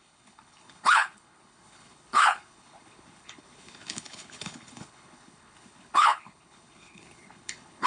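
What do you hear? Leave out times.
Chihuahua barking.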